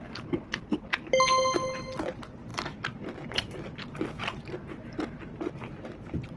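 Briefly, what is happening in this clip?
Close-up crunching and chewing of fried pakoras, a stream of sharp crunches without talk.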